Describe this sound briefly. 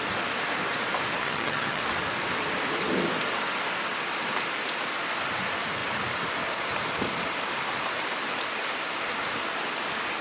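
Heavy rain falling steadily.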